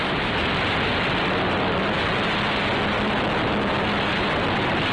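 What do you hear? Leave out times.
Electric motor and propeller of an E-flite Funtana 300 foam RC plane, heard in flight from a camera on its fuselage: a loud, steady rush of propeller noise and air, with a faint motor hum that wavers slightly in pitch.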